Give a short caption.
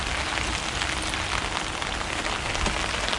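Steady pattering of water, like rain falling on a surface.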